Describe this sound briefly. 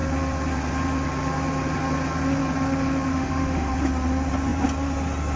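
Diesel engine of a Liebherr 734 crawler dozer running under load while it struggles through deep bog mud.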